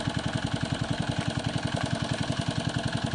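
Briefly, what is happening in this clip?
Small engine running steadily with an even, rapid chugging.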